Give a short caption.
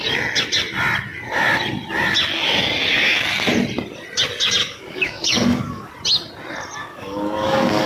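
Morning birds chirping in short, sharp calls throughout.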